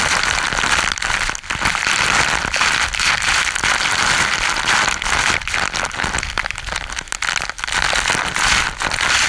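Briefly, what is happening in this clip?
Typhoon-driven waves crashing against a harbour wall with strong wind, a steady rush of surf and gusts.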